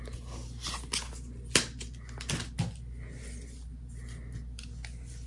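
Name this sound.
packaging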